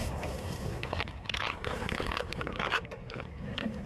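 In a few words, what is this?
magnetic stirrer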